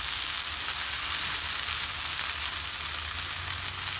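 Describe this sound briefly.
Potatoes and green beans sizzling as they fry in oil in a pan, with a silicone spatula scraping and stirring them now and then.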